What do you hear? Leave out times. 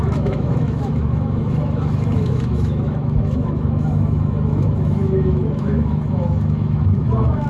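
Indistinct background voices over a steady low hum.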